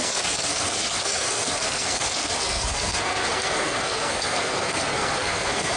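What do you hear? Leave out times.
Heavy rain falling in a steady hiss.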